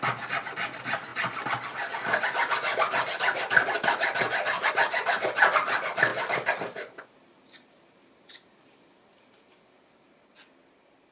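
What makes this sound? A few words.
drill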